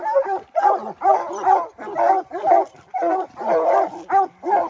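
Coonhounds, Black and Tans and a redbone, barking treed at the base of a tree: a fast, continuous run of overlapping chop barks, about two to three a second. One hound, Doc, has a hoarse bark.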